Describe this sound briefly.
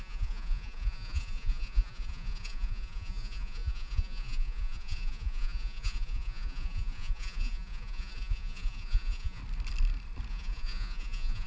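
Riding noise on a Brompton folding bicycle rolling along a paved path: a steady low wind rumble on the microphone, with scattered light clicks and rattles from the bike.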